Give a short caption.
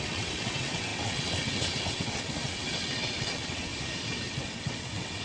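LHB passenger coaches of an express train rushing past close by at speed.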